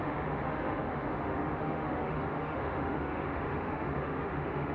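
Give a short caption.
Jet engines of a Boeing 737-800, its CFM56 turbofans running at taxi power: a steady, even rush of engine noise.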